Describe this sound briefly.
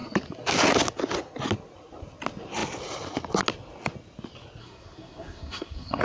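Irregular sharp clicks and three short rustles, about ten clicks in all, typical of a phone being handled and repositioned while filming.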